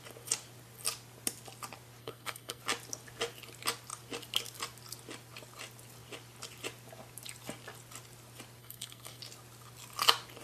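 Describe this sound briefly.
Crunching and chewing of green papaya salad and raw greens, many irregular crisp bites, with a steady low hum underneath.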